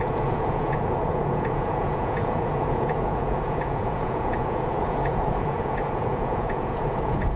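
Steady tyre and road noise inside a Tesla Model 3's cabin at motorway speed, with the turn-signal indicator ticking faintly about every three-quarters of a second.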